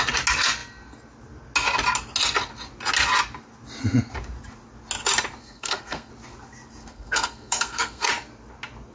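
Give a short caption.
Metal parts of a Craftsman circular saw being handled and fitted together: irregular clicks, taps and short scrapes.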